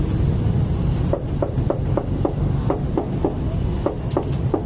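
A rapid run of sharp knocks, about three or four a second, starting about a second in: a cleaver chopping beef on a wooden block. A steady low rumble of street traffic runs underneath.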